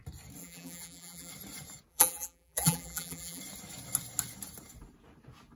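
Wire whisk rattling and scraping around a small stainless steel saucepan, whisking miso into thickening gravy. A couple of sharper clinks of metal on metal come about two and a half seconds in, and the whisking grows fainter near the end.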